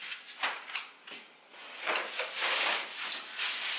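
Plastic grocery bags rustling and crinkling as groceries are handled, with a few light knocks. It is sparse at first and grows busier about halfway through.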